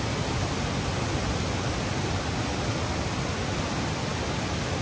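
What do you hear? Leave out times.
Small waterfall cascading over rock ledges into a pool.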